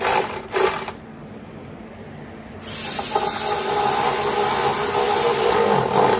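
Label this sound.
impact driver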